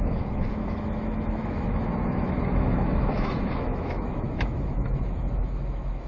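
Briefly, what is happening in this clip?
Motor vehicle running with steady road rumble.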